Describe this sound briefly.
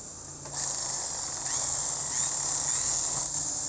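An electric drill with a 5/32-inch bit cuts into an aluminium motorcycle carburetor body, drilling out the stripped air-screw hole so it can be re-centred and tapped with new threads.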